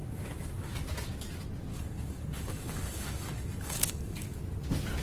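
Packing foam being pulled out of a 3D printer and put into a plastic-lined shipping box: soft rustling and light handling clicks, with one sharper click about four seconds in, over a steady low room hum.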